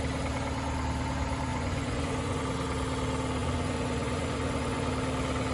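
2012 Ford Escape's 2.5-litre inline-four engine idling steadily, heard from underneath the car, running on fresh oil just after an oil change while it is checked for leaks.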